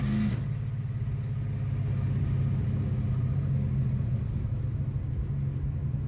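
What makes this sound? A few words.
car engine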